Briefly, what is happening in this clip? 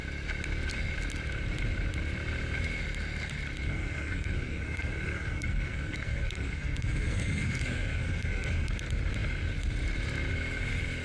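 Quad bike (ATV) engine running under way.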